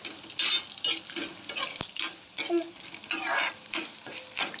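Steel ladle stirring and scraping peanuts, curry leaves and chillies frying in oil in a metal kadai, with irregular clinks against the pan and a light sizzle. One sharp clink about two seconds in.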